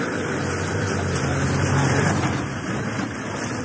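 Military 4x4 driving fast over a muddy track: engine running under load, with the tyres churning and splashing through mud and water. The sound swells around the middle.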